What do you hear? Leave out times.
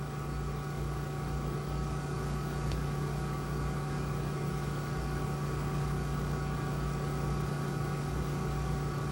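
Steady electrical hum made of several steady tones.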